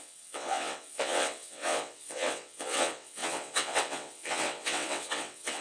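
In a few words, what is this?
spatula on pan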